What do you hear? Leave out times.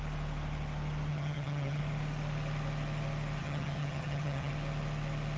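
Wood-Mizer LT40 Wide diesel sawmill running as its band blade cuts through a pine cant, a steady engine sound under a hiss.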